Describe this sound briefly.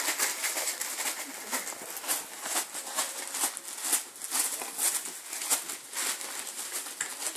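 Wrapping paper crinkling and tearing in a dense, continuous crackle as small dogs rip open wrapped presents.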